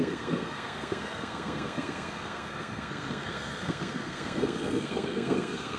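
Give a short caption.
Kubota M6040SU tractor's four-cylinder diesel engine running steadily under load as it pulls a loaded trailer through deep mud and water.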